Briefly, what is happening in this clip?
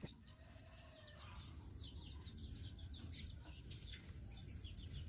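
Velvet-fronted nuthatch singing.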